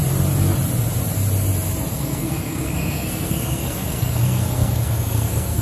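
Compressed-air paint spray gun hissing steadily as it sprays colour onto a car's door sill, over a low motor hum that swells and eases.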